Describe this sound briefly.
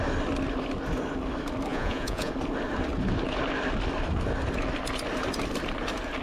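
Mountain bike rolling over a dirt race trail: steady tyre and drivetrain noise, with scattered clicks and rattles over bumps and a low rumble of wind on the microphone.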